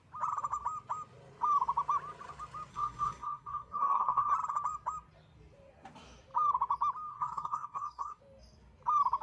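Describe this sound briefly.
Zebra dove (perkutut) cooing.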